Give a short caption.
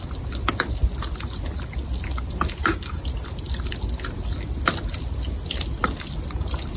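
A dog gnawing on a bone.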